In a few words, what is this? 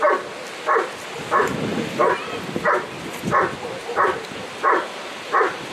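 dog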